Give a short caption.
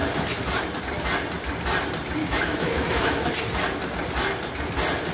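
A 15-horsepower side-shaft stationary gas engine running steadily, with a fast, even run of mechanical clicks from its valve gear over a constant engine din.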